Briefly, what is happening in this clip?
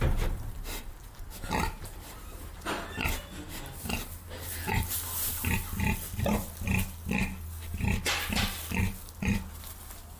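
Domestic pig grunting: a long series of short grunts.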